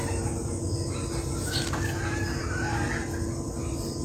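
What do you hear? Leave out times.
A rooster crowing several times, faint against a steady low hum.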